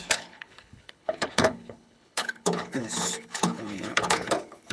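Hands handling parts inside a Dell Dimension 5150 desktop's steel case: an irregular string of clicks, knocks and rattles of plastic and metal.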